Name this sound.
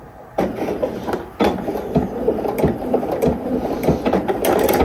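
sewing machine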